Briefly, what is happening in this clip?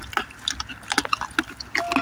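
Gray langurs chewing and handling food close by: an irregular string of short, sharp clicks and crunches.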